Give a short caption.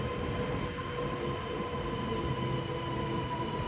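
Alstom Metropolis metro train: its electric traction motors whine and rise steadily in pitch as it accelerates along the platform, over a heavy wheel-and-rail rumble.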